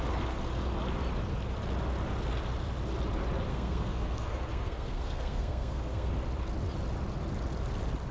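Steady low drone of a sportfishing boat's engine running underway, with wind noise.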